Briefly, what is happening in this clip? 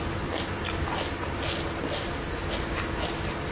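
Close-miked eating sounds: chewing with small wet mouth clicks and smacks while rice and side dishes are eaten by hand, over a steady low hum.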